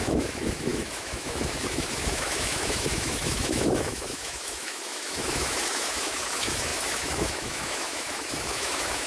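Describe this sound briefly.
Heavy hurricane rain pouring down in a dense, steady hiss. Gusts of wind buffet the microphone in a few low thumps.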